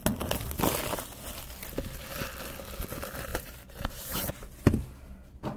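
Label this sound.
packaging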